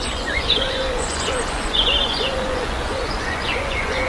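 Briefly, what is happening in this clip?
Outdoor bird chorus: many birds chirping and calling at once.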